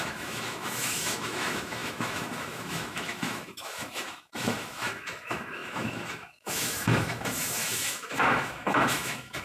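Cloth rustling as a bundle of folded clothes wrapped in a veshti is pressed and lifted, with a few sharp knocks in the second half.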